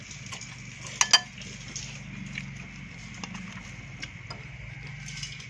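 Eating utensils clinking against bowls during a meal of noodle soup, with two sharp clinks about a second in and a few lighter taps, over a low steady hum.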